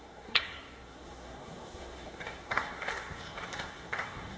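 Snooker balls clicking together in one sharp strike about half a second in, then several softer clicks and knocks as the balls come to rest.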